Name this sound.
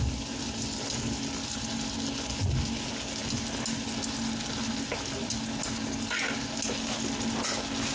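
wok stir-frying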